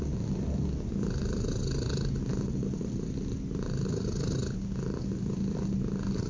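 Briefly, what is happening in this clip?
Domestic tabby cat purring steadily.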